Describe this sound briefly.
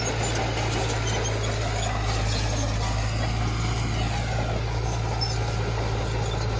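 Diesel engine of a Komatsu D20P crawler bulldozer running steadily at work.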